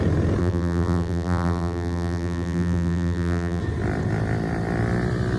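Mini motorcycle engines running as a rider holds a wheelie, with a higher engine note joining about three and a half seconds in.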